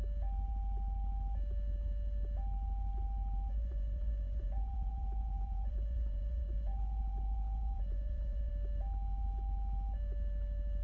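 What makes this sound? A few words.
level crossing alarm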